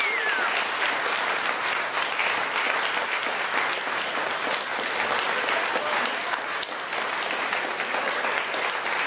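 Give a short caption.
A roomful of people applauding, many hands clapping steadily together.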